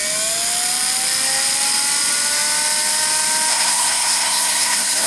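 The tiny electric motor and propeller of a PowerUp 2.0 paper-airplane kit whining as it spins while its battery charges from the charger. The pitch rises over the first couple of seconds, then holds steady and dips slightly near the end.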